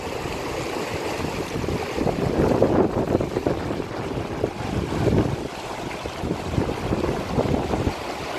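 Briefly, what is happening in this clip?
Shallow river rushing and splashing over rocks, heard from just above the water surface.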